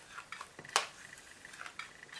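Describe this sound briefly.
Hair straightener being clamped and handled.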